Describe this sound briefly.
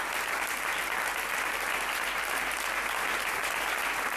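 Theatre audience applauding, a dense, steady clapping that holds at an even level.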